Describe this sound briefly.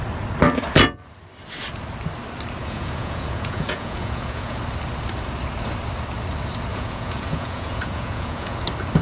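Steady low rumble of outdoor background noise, broken by scattered short knocks and clicks.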